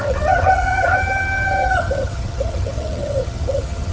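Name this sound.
rooster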